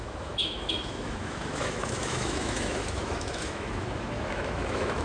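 Street traffic: a steady low rumble, with a vehicle passing about two to four seconds in and a brief high squeak just under a second in.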